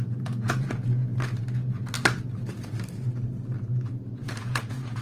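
Cardboard box of colour pencils being handled and opened: scattered short clicks, taps and crinkles of the packaging. A steady low hum runs underneath.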